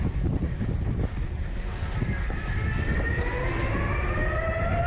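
Steady rumble of a cyclocross bike's knobby tyres on dirt and wind buffeting the microphone while riding. From about two seconds in, a pitched whine slowly rises in pitch.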